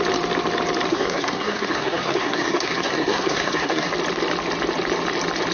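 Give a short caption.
Model-B7 stand mixer running at a steady speed, its wire whisk beating sponge cake batter in a stainless steel bowl, with an even motor whine.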